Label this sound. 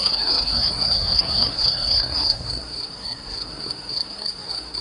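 cricket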